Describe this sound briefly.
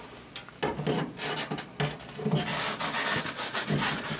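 Irregular rubbing and scraping in short bursts with brief lulls: handling noise from feeding an inspection camera's cable into a furnace heat exchanger.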